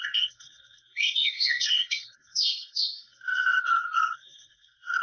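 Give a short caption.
White-rumped shama (murai batu) singing: a series of short phrases of rapid, varied high notes and whistles, separated by brief pauses.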